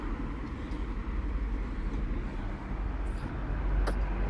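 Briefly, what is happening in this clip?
City street traffic: cars driving past, a steady rumble of engines and tyres that swells and eases.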